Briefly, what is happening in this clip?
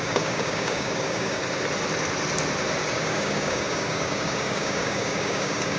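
Diesel engine of a Dashmesh combine harvester running steadily.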